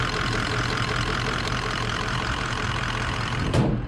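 Ford 6.0-litre turbo diesel V8 idling steadily with the hood open. A brief loud bump comes near the end.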